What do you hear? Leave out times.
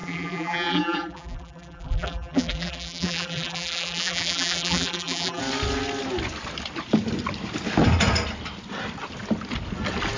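Holstein calves bawling, several drawn-out calls spread through.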